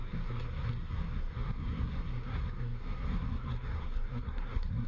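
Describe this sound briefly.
Cessna 150 Aerobat's four-cylinder engine and propeller running steadily while the plane rolls on the ground, heard with wind noise on the camera.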